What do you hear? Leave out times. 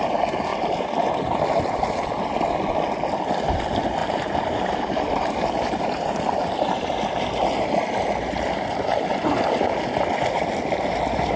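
Water gushing steadily from a pipe outlet into a pond, a continuous splashing pour.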